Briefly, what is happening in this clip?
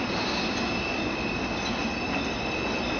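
R160 subway train rounding a tight curve on elevated track, its steel wheels squealing over the rumble of the cars. The squeal is a high, steady tone that jumps between two pitches several times.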